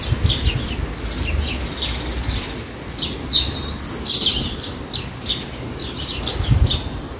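Small birds chirping in many short, high calls, a few louder ones near the middle, over a low rumble.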